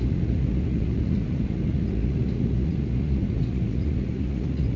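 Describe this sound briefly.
Steady low rumble of a Boeing 737-800's cabin in flight: engine and airflow noise heard through the fuselage.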